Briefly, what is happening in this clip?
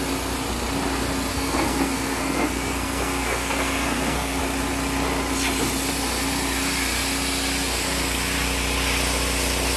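Pressure washer running steadily, its water jet hissing against a semi truck's wheel and chrome fuel tank.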